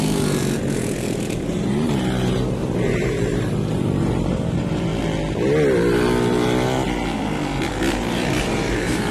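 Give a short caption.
Several street motorcycles' engines revving up and down over and over as the bikes pass, the riders pulling wheelies. The pitch rises and falls repeatedly, with more than one engine heard at once.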